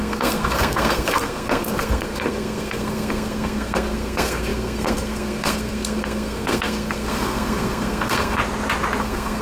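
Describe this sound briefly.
Irregular clinks and knocks of kitchen utensils and a strainer against aluminium sheet pans as cooked linguine is spread and tossed, over a steady low hum.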